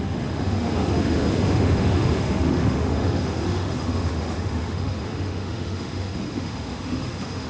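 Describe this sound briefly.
GE diesel locomotive GEK 4038 and its passenger coaches rolling into the station, the engine running and the cars rumbling past.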